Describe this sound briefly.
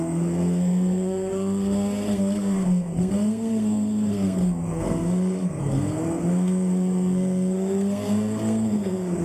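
Hyundai Accent GT rally car's engine heard from inside the cabin, revving hard and running up and down through the gears. The pitch climbs and falls over and over, with sharp dips at the gear changes and lifts for corners.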